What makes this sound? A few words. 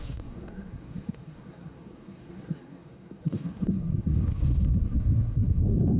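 fishing reel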